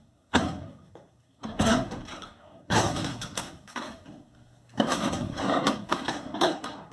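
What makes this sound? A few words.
wooden panel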